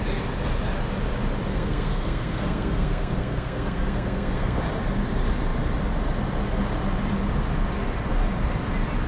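Steady low rumble of background noise with no distinct events, heaviest in the bass.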